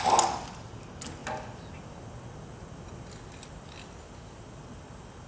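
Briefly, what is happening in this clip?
Steel hand tools clattering and scraping against the blade bolts of a U.S. Industrial hydraulic shear.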